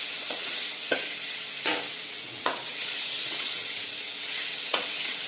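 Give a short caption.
Chopped onions, tomatoes, green chillies and curry leaves sizzling in oil in an iron kadai as they sauté, with a spatula stirring and scraping and tapping sharply against the pan many times.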